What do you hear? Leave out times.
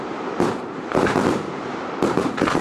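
Daytime aerial fireworks shells exploding in the sky.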